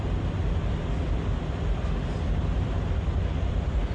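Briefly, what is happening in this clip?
Diesel truck engine idling: a steady, unbroken low rumble.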